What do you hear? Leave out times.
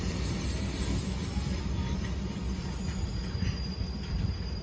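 Diesel railcar train moving away along the track, its low engine and wheel rumble growing steadily fainter, with scattered wheel clacks.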